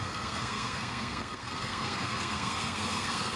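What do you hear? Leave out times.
An approaching intercity coach bus running on a rain-soaked road.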